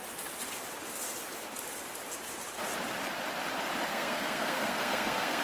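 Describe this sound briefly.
Flowing stream water, a steady rushing hiss.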